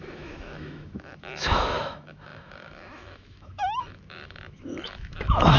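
A man's heavy, audible breaths and sighs, a loud one about one and a half seconds in and a longer one near the end, as he stops to rest, spent by the heat; a short squeak sounds near the middle.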